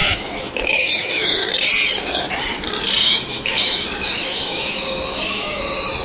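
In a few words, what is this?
pig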